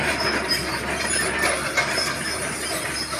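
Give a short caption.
Hitachi crawler excavator travelling on its steel tracks: the diesel engine running under load with the track links clanking irregularly.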